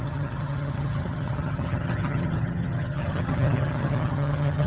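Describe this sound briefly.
Steady road traffic noise from passing cars.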